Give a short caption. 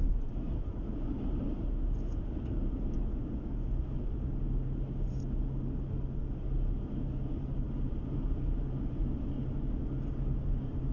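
Car driving at a steady speed, heard from inside the cabin: a continuous low rumble of tyres and engine.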